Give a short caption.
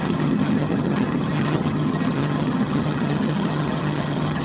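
Train hauled by an 071 class diesel-electric locomotive running along the line: a steady loud rumble of wheels on rails.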